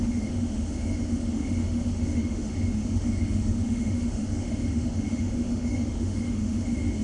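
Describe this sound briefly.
Steady low rumble of a mother cat purring while she nurses her kittens.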